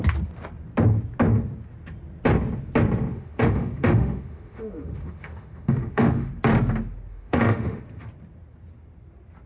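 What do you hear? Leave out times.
Rubber mallet blows on a wooden cabinet panel, knocking it loose from the frame.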